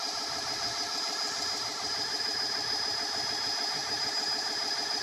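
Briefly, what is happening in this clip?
GX-E-CS2 electric high-pressure piston compressor running steadily as it fills a PCP air rifle's reservoir with compressed air toward 2500 psi: a fast, even chugging with a steady high whine over it.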